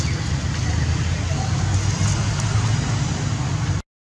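Steady outdoor background noise: a low rumble with a hiss over it. It cuts off abruptly to silence about four seconds in.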